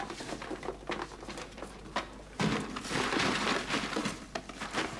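Hands rummaging through a cardboard box, rustling and knocking its contents about, with scattered clicks and a louder stretch of rustling about halfway through.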